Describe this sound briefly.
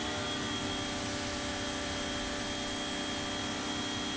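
Ryobi pressure washer kicking on.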